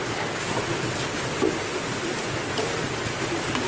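Metal spoon stirring thick, simmering cocoa in a stainless steel saucepan, clinking against the pan a few times, the loudest clink about one and a half seconds in, over a steady hiss.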